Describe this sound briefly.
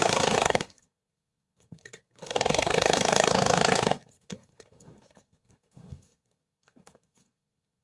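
Sewing machine stitching in two runs.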